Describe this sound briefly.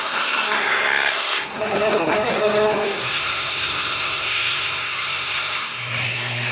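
Stationary woodworking machines milling an oak board, in a run of short cut-together passes: a table saw ripping and a jointer planing, each with a steady motor and cutting noise.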